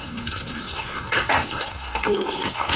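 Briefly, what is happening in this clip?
An egg sizzling in hot oil in a frying pan.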